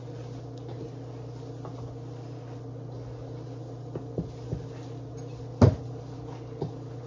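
A gloved hand mixes raw ground meat in a stainless steel bowl: a few soft knocks and one sharper knock of hand or meat against the bowl, about six seconds in. A steady low electrical hum runs underneath.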